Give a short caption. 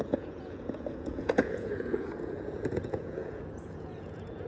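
Skateboard with hard 97A urethane wheels rolling in a concrete bowl, a steady rumble.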